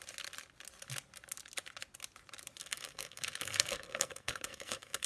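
Clear plastic packaging crinkling and rustling around a stack of card blanks as it is handled, in quick irregular crackles; the sharpest crackle comes about two-thirds of the way through.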